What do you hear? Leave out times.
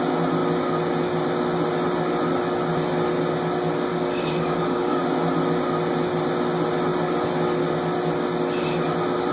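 A 1998 Quadra-Fire Classic Bay 1200 pellet stove running: a steady hum from its fan motors.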